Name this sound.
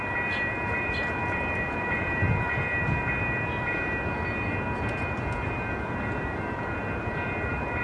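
crossing bell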